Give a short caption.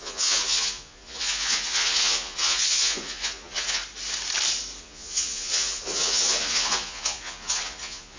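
Parchment paper rustling and crinkling in irregular handfuls as it is pressed and creased into folds around a metal loaf pan.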